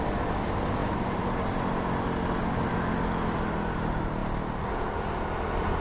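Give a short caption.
Suzuki Address 110 scooter's single-cylinder engine running steadily on the road, its pitch drifting gently up and down with speed, under a constant rumble of wind on the microphone.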